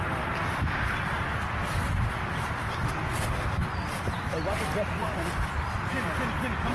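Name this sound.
voices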